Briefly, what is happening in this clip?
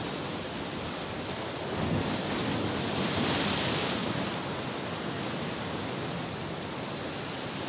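Sea waves breaking and surging around a rocky headland.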